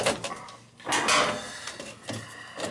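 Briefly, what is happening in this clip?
Corrugated plastic washing-machine drain hose rustling, scraping and knocking against the washer outlet box as it is worked back into the drain. The noise comes as an irregular run of clatter and scrapes.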